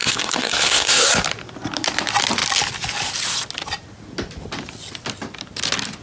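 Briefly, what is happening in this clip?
Tissue paper rustling and crinkling as a bundle of cigars wrapped in it is lifted out of a wooden box and unwrapped.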